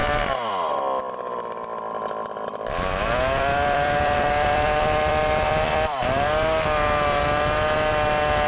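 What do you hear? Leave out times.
Two-stroke petrol chainsaw cutting through a rubber-wood log.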